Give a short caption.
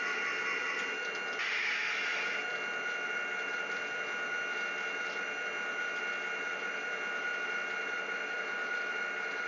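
Model train locomotives running on the layout track: a steady electric motor whine over the rumble of wheels on rail.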